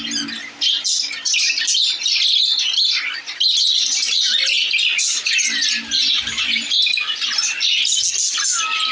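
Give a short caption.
A group of budgerigars chattering continuously: a dense, unbroken mix of warbling, chirps and short squawks.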